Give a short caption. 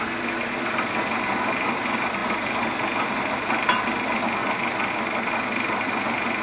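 Drill press motor running with a pointed marking tool in its chuck, the tip scratching an aluminium plate.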